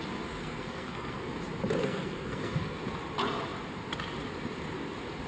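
Steady background noise of a large hall, with a few short faint knocks about two seconds and three and a half seconds in.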